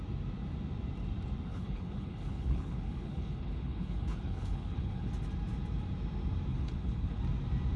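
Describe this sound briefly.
Airbus A320 jet engines heard from inside the cabin: a steady low rumble while the aircraft rolls on the ground.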